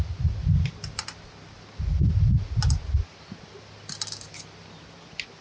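Fence wire being wound into tight wraps around itself with a wire-twisting crank handle at a terminal insulator: scattered sharp metallic clicks of the wire and tool. Two spells of low rumble are the loudest sound.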